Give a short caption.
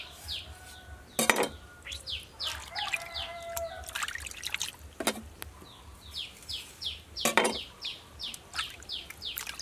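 Water splashing and dripping as whole octopuses are rubbed and washed by hand in a metal basin of water. Chickens call in the background.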